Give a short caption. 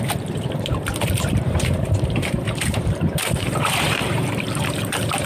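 Small outrigger fishing boat's engine running steadily while under way, with water and wind noise and scattered short clicks and knocks.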